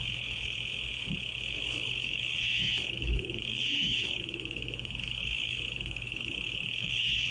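Handmade air-core pinpointer metal detector sounding a continuous high, fast-buzzing alarm tone. The tone swells and warbles three times as the probe is held near coins, then cuts off suddenly near the end.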